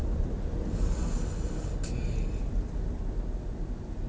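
Steady low rumble of road and tyre noise and the Nissan X-Trail's 2.5-litre four-cylinder engine near idle, heard inside the cabin as the SUV coasts down in speed. A single short click comes about one and a half seconds in.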